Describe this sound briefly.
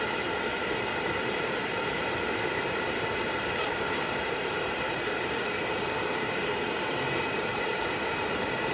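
Electric hair dryer running steadily: an even rush of air with a constant whine that does not change in level.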